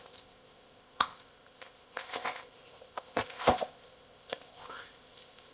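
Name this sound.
foil wrapper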